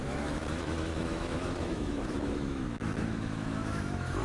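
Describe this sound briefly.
Husqvarna motocross bike's engine heard from on board, revving hard and dropping again over and over as the rider accelerates, shifts and brakes round a dirt track.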